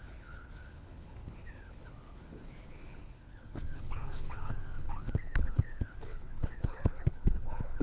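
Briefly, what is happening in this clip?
Forest ambience: birds calling and a steady high insect drone.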